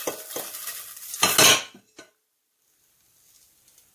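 Popped popcorn tumbling from a metal pot into a bowl with a light crackly rustle, then one loud clatter of the pot about one and a half seconds in.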